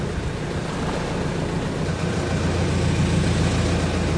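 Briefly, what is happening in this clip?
Engine idling with a steady low hum.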